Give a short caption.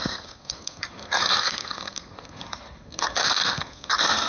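Ferrocerium rod scraped with a knife, a soft rod: repeated short rasping strikes throwing sparks to light a fire-starter cube.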